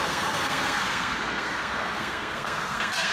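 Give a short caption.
Live ice-hockey game sound in an indoor rink: a steady, echoing wash of skates and play on the ice.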